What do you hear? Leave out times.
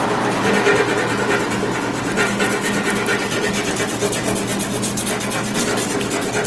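Coloured pencil rubbing and scratching on drawing paper in quick, continuous shading strokes, over a faint steady hum.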